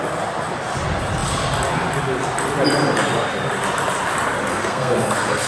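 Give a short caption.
Table tennis balls clicking off tables and paddles in games around the hall, over steady background chatter of indistinct voices.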